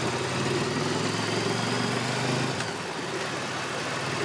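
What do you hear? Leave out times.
Cruiser motorcycle's engine running under way, mixed with heavy rushing wind noise.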